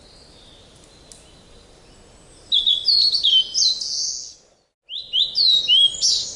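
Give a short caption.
Birds singing.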